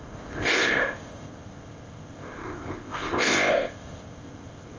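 Two forceful exhalations, one with each forward thrust of the fist in a dynamic qigong exercise, each about half a second long and some two and a half seconds apart.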